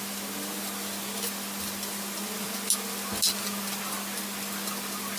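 Low steady hum with a few faint clicks, and two sharper clicks near the middle about half a second apart, from hands picking dried chamomile buds out of a glass jar.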